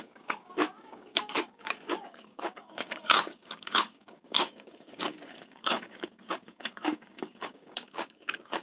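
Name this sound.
chewing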